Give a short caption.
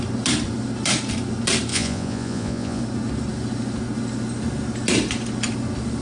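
Claw hammer striking plastic VHS cassette cases to crack them open, a series of sharp blows.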